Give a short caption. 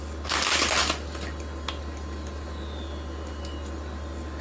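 Bursts of crinkling and crackling as pork rind tortilla chips are handled: a short burst.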